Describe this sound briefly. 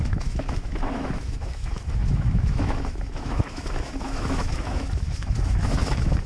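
YT Capra enduro mountain bike descending a rocky dirt trail at speed: tyres rolling over stones and roots under a constant low rumble, with many sharp rattles and clacks from the bike as it hits the rocks.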